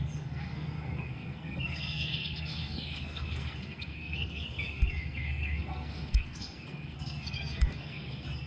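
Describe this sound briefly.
Outdoor ambience of birds chirping and singing in many short calls, over a low steady hum.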